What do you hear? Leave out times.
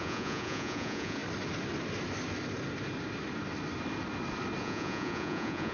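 Freight cars of a long mixed freight train rolling past: steady noise of steel wheels on rail with a thin, steady wheel squeal.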